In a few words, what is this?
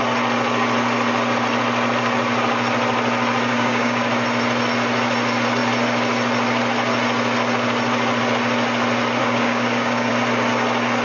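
lathe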